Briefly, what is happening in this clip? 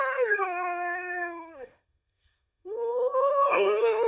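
Alaskan malamute howling along with a woman who howls with it: long, drawn-out howls that waver in pitch, separated by short pauses.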